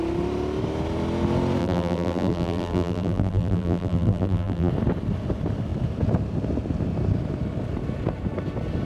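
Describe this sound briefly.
KTM 1290 V-twin motorcycle engine accelerating.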